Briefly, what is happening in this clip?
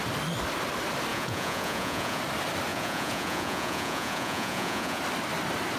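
Steady rushing of a fast, shallow river running over rocky rapids.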